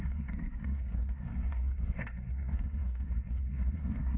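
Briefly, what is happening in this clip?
Mountain bike on a dirt trail heard through a bike-mounted action camera: a steady low rumble of tyres and wind buffeting the camera, broken by scattered sharp clicks and rattles from the bike and the trail.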